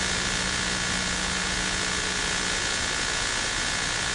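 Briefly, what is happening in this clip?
Steady hiss with a faint constant electrical hum and nothing else, the noise floor of a transfer from soundless mid-1970s home-movie film.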